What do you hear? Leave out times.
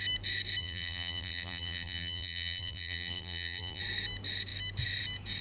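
Cornet electrosmog meter's audio output beeping in rapid, irregular pulses as it picks up the high RF transmission from a phone working in 4G LTE mode.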